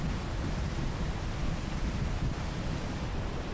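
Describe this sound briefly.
Ocean surf washing steadily on a beach, with wind rumbling on the microphone.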